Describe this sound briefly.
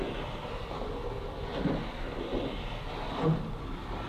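Ouija planchette sliding in figure eights across a wooden board: a steady rubbing scrape, with a few faint knocks along the way.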